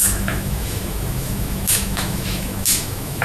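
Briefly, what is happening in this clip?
Close handling sounds of a dried lavender sprig and fingertips against a shirt.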